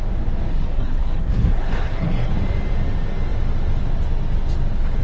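Steady low rumble of a tour coach heard from inside the passenger cabin.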